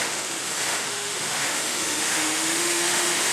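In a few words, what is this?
monster truck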